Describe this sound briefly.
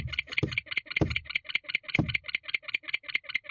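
Fast, even pulsing chirps of night insects, with runs of dull low thumps and scuffs from a barn owl shifting its feet on the wood-shaving floor of the nest box.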